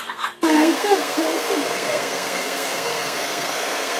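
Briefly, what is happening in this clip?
A few knocks and clatters.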